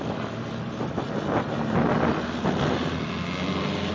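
Drag-race car engines running at a distance, a steady rumble that swells a little about two seconds in.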